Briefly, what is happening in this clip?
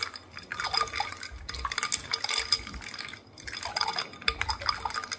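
A spoon stirring milk, ice cubes and watermelon chunks in a glass bowl: liquid sloshing with irregular clinks against the glass.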